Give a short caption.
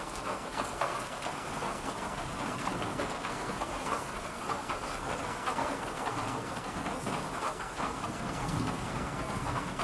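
Steady rain pouring down, pattering on surfaces.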